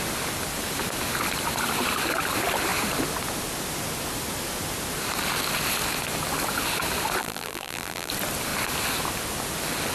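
Kayak paddle strokes in calm lake water: the blades dip and splash, and water drips and trickles off them. The strokes come in two spells with a short lull between.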